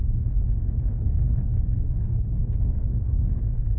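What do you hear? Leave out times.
Steady low rumble of a car driving on a wet road in heavy rain, heard from inside the cabin, with a hiss of rain over it.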